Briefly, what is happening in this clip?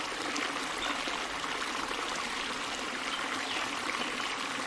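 Birds singing over a steady background of running water.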